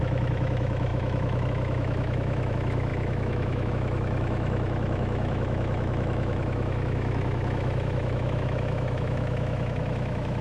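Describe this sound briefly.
John Deere 35D mini excavator's diesel engine idling steadily.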